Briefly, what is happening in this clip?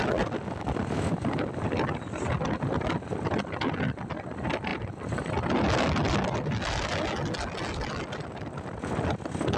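Heavy wind buffeting the microphone while riding in an open-sided motor vehicle, in uneven gusts, with the vehicle's engine and road noise running underneath.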